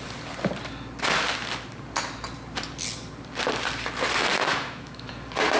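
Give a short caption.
Packing tape on a cardboard box slit with a box cutter, the flaps pulled open, and plastic wrapping crinkling as wrapped parts are handled.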